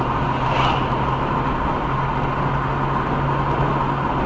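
Steady engine and road noise from inside a moving car, recorded by its dashcam, with a low steady engine hum.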